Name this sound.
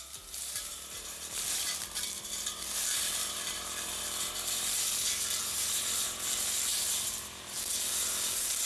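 brush cutter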